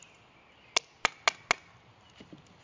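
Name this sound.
cloth tearing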